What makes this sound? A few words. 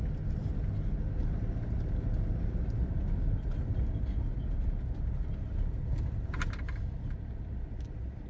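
car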